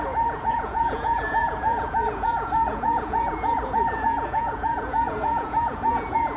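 Motorcade siren in a fast yelp, about four rising-and-falling sweeps a second, with a slower falling wail laid over it a few times.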